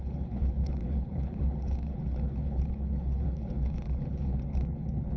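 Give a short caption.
Wind buffeting a bike-mounted GoPro Hero 3 and cyclocross tyres rolling on pavement at racing speed.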